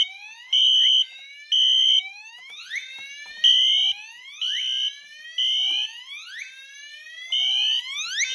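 Fire alarm system in alarm after a manual pull station is pulled. A horn beeps in the temporal-three evacuation pattern (three half-second beeps, then a pause), while a Gentex Commander 3 on its whoop tone sounds rising sweeps about every two seconds.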